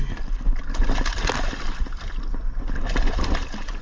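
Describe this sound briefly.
A hooked bass splashing and thrashing at the surface of weedy water as it is fought to the side of a kayak, with irregular sharp splashes and knocks.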